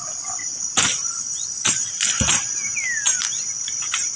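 Insects keeping up a steady, high-pitched drone in the field, with a few sharp cracks scattered through it and a brief falling whistle about three seconds in.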